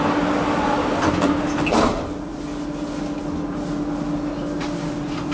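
Metro train with a steady hum; its sliding doors shut with a single loud thud about two seconds in, after which the noise settles lower.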